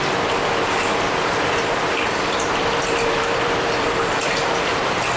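Steady hiss of room tone with a faint, even hum, broken by a few soft, wet-sounding ticks.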